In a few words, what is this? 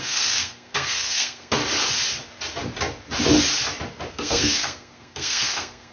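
wax brush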